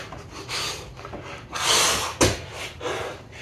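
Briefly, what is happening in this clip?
Heavy, gasping breaths of a man working through burpee-style push-up reps.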